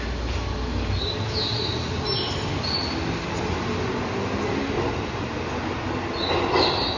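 Tokyo Metro 16000 series subway train pulling out of an underground station and accelerating away: steady motor hum and wheel rumble, with a few short high squeaks.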